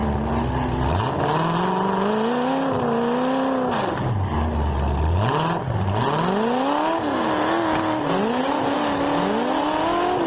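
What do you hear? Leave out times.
Full-size demolition derby car's engine, with open exhaust stacks through the hood, revving up and dropping back again and again as the car accelerates.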